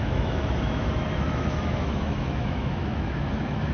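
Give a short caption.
Steady road traffic: cars and heavier vehicles passing on a city boulevard.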